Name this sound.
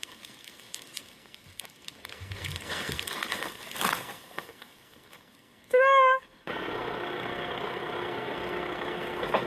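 tractor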